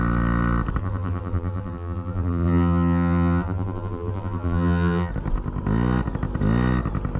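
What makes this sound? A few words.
engine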